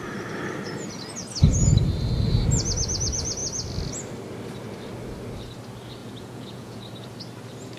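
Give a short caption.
Outdoor birdsong.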